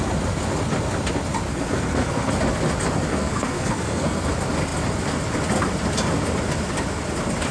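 Hailstorm: a steady hiss of falling hail and rain, with scattered sharp ticks of individual hailstones striking roof tiles and other hard surfaces.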